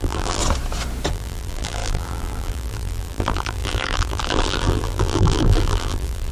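A cardboard box being opened and unpacked by hand: the flaps and packing rustle and crinkle in irregular bursts, with light knocks and a dull thump about five and a half seconds in.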